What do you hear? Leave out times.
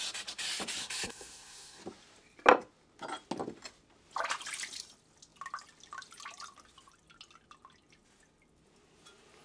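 A small hand-held polishing block rubbed quickly back and forth along a wet single-bevel sashimi knife blade to take off the burr left by sharpening.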